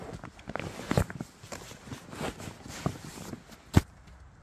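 Footsteps and knocks at a campsite, irregular and uneven, with one sharp thump about four seconds in.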